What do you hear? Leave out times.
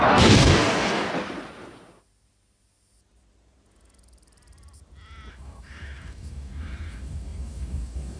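A car crash.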